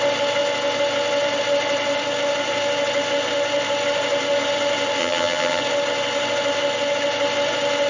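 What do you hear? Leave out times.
Metal lathe running steadily under power feed, spindle at about 320 RPM, with its motor and gear drive making a constant hum and a thin high whine.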